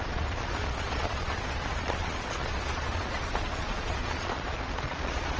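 Steady rain, an even hiss with a few faint, scattered drop ticks.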